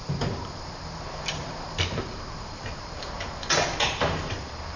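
Knocks and bumps from a granite vanity top being shifted into position by hand, a handful of short sharp hits with the loudest pair about four seconds in, over a steady low hum.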